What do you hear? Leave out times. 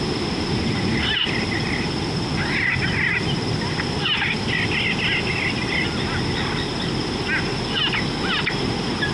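Wild birds chirping in scattered short bursts.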